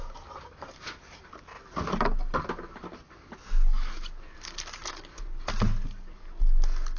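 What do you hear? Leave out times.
A trading-card hobby box being opened and a foil card pack torn open and crinkled by hand, in irregular bursts of tearing and rustling.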